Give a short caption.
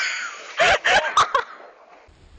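A person plunging into a weir pool with a big splash and churning water, while people laugh loudly and cry out.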